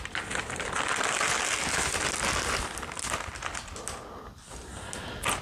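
Small clear plastic parts bag crinkling as it is handled and opened, most densely in the first half, followed by a few light clicks.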